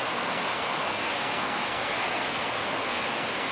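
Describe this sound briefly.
Jet aircraft engines running on a carrier flight deck: a steady roar with high, steady whining tones. It jumps abruptly at two edits.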